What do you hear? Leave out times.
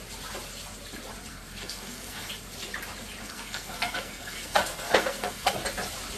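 Water running steadily.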